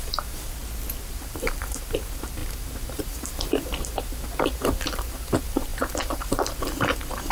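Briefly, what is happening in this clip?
Chewing and wet mouth smacks of a person eating dark chocolate layer cake, a dense run of short irregular clicks and smacks.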